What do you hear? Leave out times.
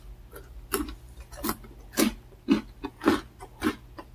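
Close-miked chewing of Cheetos corn snacks.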